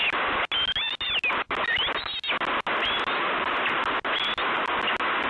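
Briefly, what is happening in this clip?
Bald eagles calling.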